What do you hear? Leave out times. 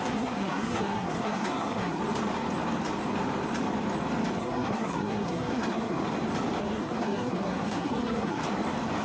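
Paper bag making machine running at speed.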